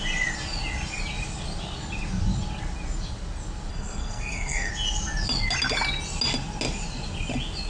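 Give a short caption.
Birds chirping faintly in the background.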